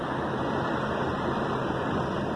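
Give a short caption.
Steady road, engine and wind noise inside the cab of a motorhome driving along a highway.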